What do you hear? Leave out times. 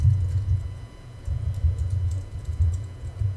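Typing on a computer keyboard: irregular keystrokes, mostly heard as dull low thuds.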